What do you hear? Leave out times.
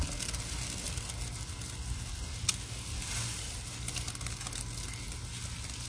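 Thick wet powder paste squished and crumbled by hand, soft squelching with scattered small clicks and crackles, over a low outdoor rumble on the microphone.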